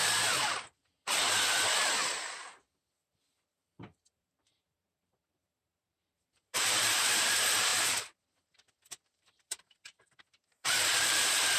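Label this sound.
jigsaw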